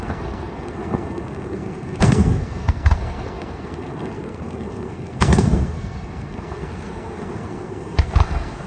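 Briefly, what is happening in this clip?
Fireworks display.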